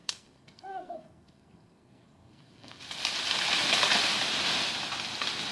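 Leafy bay tree branches crashing and rustling through the surrounding foliage as the cut tree comes down. It starts about three seconds in with crackling snaps, swells and then slowly dies away. A sharp click and a short pitched call come first.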